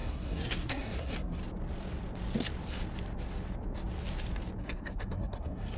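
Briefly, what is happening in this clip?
Small pointed trowel scraping and patting wet cement mortar as it is spread and smoothed inside a round mold: short, irregular scrapes and ticks over a steady low hum.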